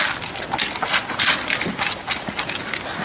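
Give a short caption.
Stray dogs and puppies feeding on dry food on the ground: irregular bursts of crunching and scuffling.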